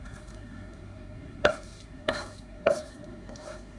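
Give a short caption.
Wooden spatula knocking against the rim of a metal frying pan, tapping masala off: a light tap.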